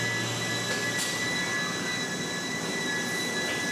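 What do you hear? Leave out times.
Hardinge Quest 8/51 CNC turn-mill lathe machining a bar part under flood coolant: a steady spray and machine noise with a high, steady whine.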